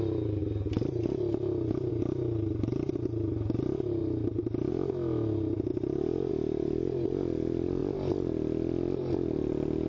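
DHZ 110cc pit bike's single-cylinder engine revving hard as it pulls away from the start, its pitch climbing and dropping back again and again as it accelerates.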